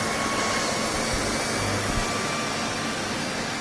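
Master Chef 1600 W upright vacuum cleaner running steadily: a loud rush of air with a high, even motor whine.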